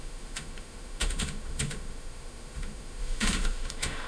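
Computer keyboard typing: scattered single keystrokes, then a quicker, louder run of keys near the end.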